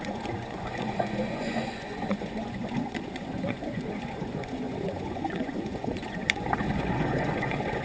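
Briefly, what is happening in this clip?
Scuba diver breathing underwater through a regulator.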